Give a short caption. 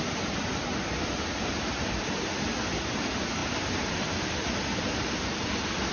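Steady rushing of a waterfall and the shallow stream below it, water pouring into the pool and running over stones.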